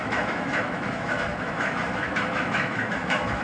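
Steady background noise with faint, irregular ticks.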